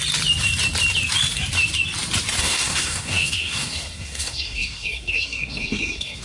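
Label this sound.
bird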